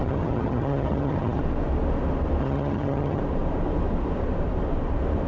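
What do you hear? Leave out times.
Coach bus at highway cruising speed heard from the driver's cab: a steady low engine and road rumble.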